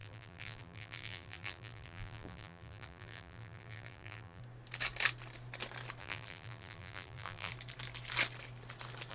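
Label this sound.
plastic wrapper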